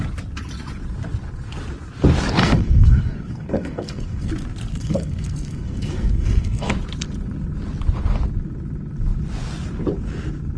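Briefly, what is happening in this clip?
Knocks, clicks and handling noises in a small aluminum fishing boat, over a steady low rumble.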